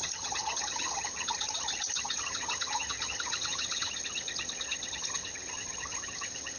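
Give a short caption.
Steady high-pitched insect chorus that runs on without a break.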